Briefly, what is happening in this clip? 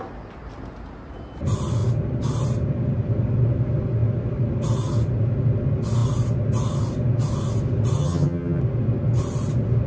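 Aerosol spray can with a trigger handle sprayed in about fifteen short hissing bursts, over a steady low hum from the spray booth's ventilation.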